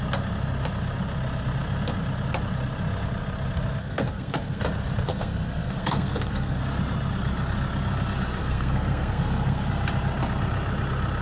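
Engine running steadily, with scattered sharp knocks and metallic clanks, a loud cluster of them about three and a half to six seconds in.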